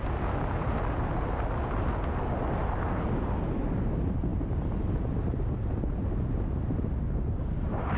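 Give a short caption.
Wind rushing over the camera microphone in flight under a speed wing: a loud, steady low rumble.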